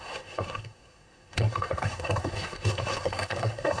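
A thin stick stirring glue slime in a plastic tub, making quick, irregular clicks and knocks against the tub with low thuds, and a short pause about a second in. The slime is being mixed with contact lens solution as it starts to activate.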